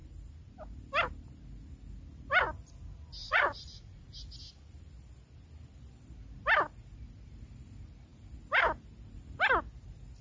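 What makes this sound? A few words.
francolin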